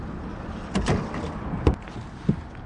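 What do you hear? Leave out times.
A fishing boat's live-well aerator pump running with a steady low hum. A few knocks against the boat break in.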